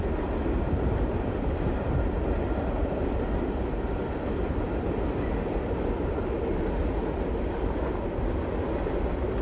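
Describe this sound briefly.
Mixed freight train of tank cars, hoppers and gondolas rolling past at speed, a steady, continuous rumble of steel wheels on rail as the cars cross a river bridge.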